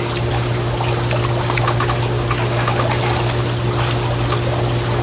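Pan of whole squid in its ink simmering in a shallow layer of liquid on a portable gas stove, bubbling with small irregular crackles over a steady low hum.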